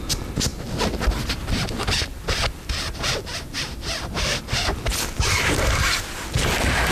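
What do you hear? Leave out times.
Close-miked hand-made ASMR sounds: irregular taps and clicks mixed with scratchy rubbing.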